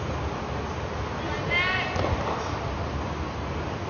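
Open-air stadium ambience: a steady low rumble of wind on the microphone, with one short, distant voice call about two seconds in.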